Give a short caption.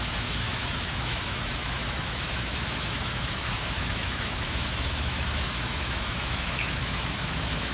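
Steady light rain falling on trees and grass, an even hiss with no thunder.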